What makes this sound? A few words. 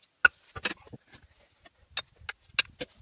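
tyre iron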